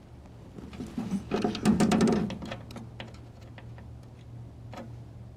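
Light metallic clicking and rattling, a dense flurry about one and a half seconds in and then a few scattered clicks: steel MIG wire and a small screwdriver being worked into the wire-feed drive roller of a MIG welder.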